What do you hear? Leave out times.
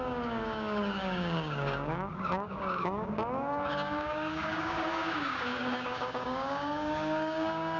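BMW E30 spinning: its engine held steady at high revs while the rear tyres spin and screech on the tarmac.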